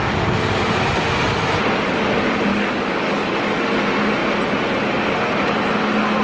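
Steady engine and road noise of a moving vehicle, with a faint low hum running through it.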